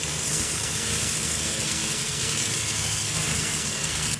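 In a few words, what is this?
lawn mower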